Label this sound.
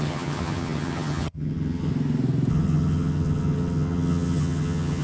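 wok frying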